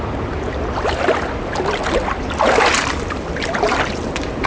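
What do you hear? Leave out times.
Wading through shallow creek water.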